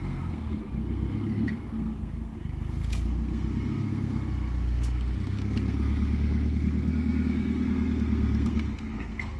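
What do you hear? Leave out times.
TCM FG15N18C forklift's dual-fuel engine running as the forklift is driven, its pitch rising and falling with the throttle several times, with a few sharp clicks.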